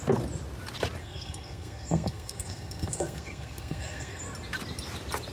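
A few scattered knocks and footsteps on wooden dock boards, the sharpest about a third of a second in, over faint bird chirps.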